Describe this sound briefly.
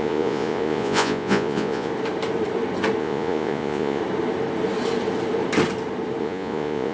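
A steady mechanical hum, with a few sharp knocks and clicks scattered through it.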